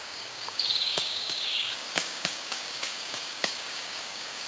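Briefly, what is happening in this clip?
Outdoor woodland sound.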